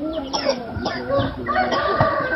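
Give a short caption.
Birds calling.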